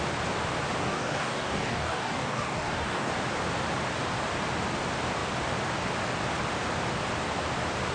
Devils Den State Park - Night Time Campground Sounds
Night time sounds of Campground E at Devils Den State Park. It is mostly quiet with the exception of Lee Creek running in the background.
Arkansas, United States, 15 April 2022